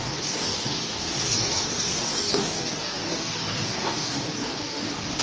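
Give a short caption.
Heavy rain, a steady rushing hiss, with a few light clinks of cups and dishes being set down on a tiled counter.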